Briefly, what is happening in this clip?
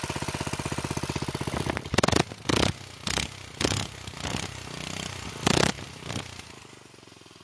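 Small OHV go-kart engine, warmed up and idling steadily.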